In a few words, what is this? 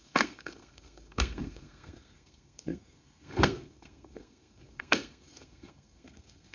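vacuum filter cover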